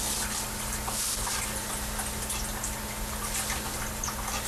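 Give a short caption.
Handling noise from a diaper change: disposable diaper and wipes rustling and crinkling.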